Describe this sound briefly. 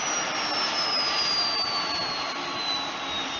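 Turbine whine of a Eurocopter EC135 air-ambulance helicopter running down on the ground after shutdown, its pitch falling steadily, over a steady rushing hiss.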